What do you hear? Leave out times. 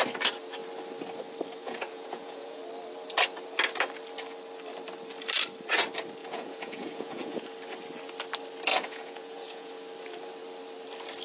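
Scattered knocks and clatter of lumber being handled.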